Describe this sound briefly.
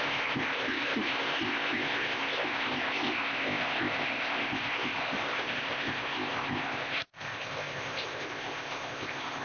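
Heavy rain pouring down, with rainwater rushing and splashing down a flight of stone steps as a steady, dense rushing noise.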